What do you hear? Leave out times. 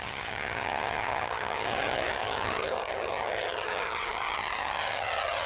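Boeing MQ-25 Stingray's Rolls-Royce AE 3007N turbofan engine running at takeoff power as the aircraft rolls and climbs out, a steady jet rush that grows louder and takes on a swirling, phasing sweep as it passes.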